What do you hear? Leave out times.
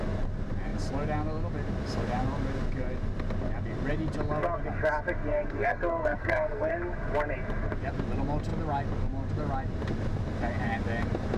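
Steady rush of airflow inside the cockpit of an ASK 21 glider, an unpowered two-seat sailplane, on final approach, with no engine sound.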